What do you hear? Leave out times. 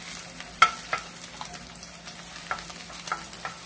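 Chopped garlic sizzling in hot oil in a stainless steel skillet, with a steady high hiss, while a wooden spoon stirs it, knocking and scraping irregularly against the pan.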